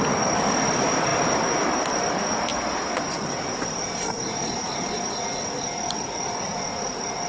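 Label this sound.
cricket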